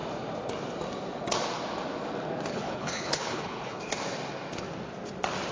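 Badminton rackets smacking a shuttlecock in a rally, three sharp hits about two seconds apart that ring in a large hall, with smaller taps and a couple of short squeaks in between over a steady hall murmur.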